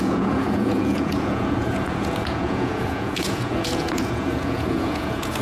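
Handling noise: a few sharp clicks and crinkles as foil booster packs, cards and the handheld camera are moved about, over a faint steady low hum.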